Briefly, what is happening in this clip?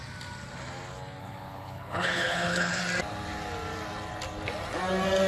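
Electric motors of small radio-controlled model boats whining as they speed off across the water.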